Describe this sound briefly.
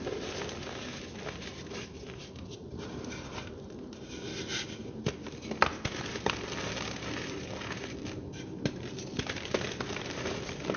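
Hands squeezing and crumbling soft, dusty reformed gym chalk: gritty crunching and powder sifting through the fingers.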